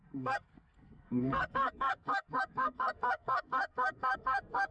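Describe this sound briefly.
Goose call blown in a calling sequence: a few spaced honks.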